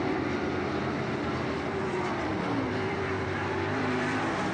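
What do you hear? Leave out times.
A pack of dirt-track race cars running laps together, loud and continuous. Several engines overlap, their pitch rising and falling as the cars go by.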